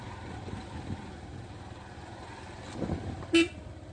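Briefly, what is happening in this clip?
Small motorcycle riding along a rough dirt trail: a low engine and wind rumble throughout.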